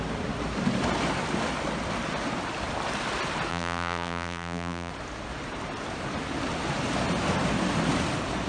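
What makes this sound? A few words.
ocean waves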